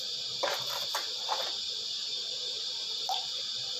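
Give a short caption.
Pot of water heating on the stove with a steady hiss, broken by a dozen or so sharp plinks and splashes as garlic cloves and peppercorns drop into the water.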